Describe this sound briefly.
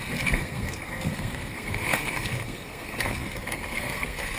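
Water sloshing between a boat's hull and kayaks, with a muffled low rumble of wind and water on the microphone. A few light knocks come as someone climbs over the gunwale down into a sea kayak.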